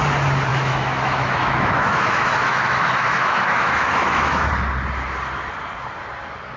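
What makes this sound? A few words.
vehicle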